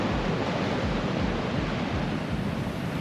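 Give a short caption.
Small surf washing onto a sandy beach, a steady rushing hiss, with wind buffeting the microphone in low, irregular rumbles.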